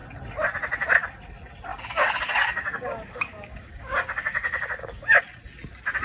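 Frogs croaking in a pond: a series of short calls, each a quick train of pulses, following one another every second or two.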